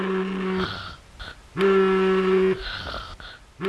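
Alarm clock buzzing: a steady low buzz of about a second, sounding three times with gaps of about a second between.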